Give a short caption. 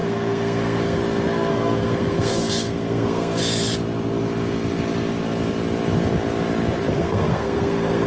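A steady motor drone made of several even tones.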